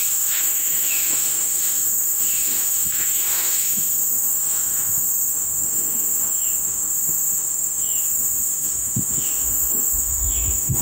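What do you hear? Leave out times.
Steady high-pitched drone of summer insects.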